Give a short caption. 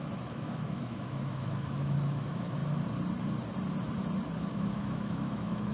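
Small bell on a kitten's collar tinkling in short, faint clusters as the kitten moves, over a steady low hum.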